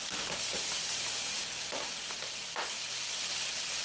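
A utensil clinking sharply against a bowl a few times while an egg is mixed into mashed potatoes. Underneath is a steady sizzle from a skillet of ground beef and vegetables cooking on the stove.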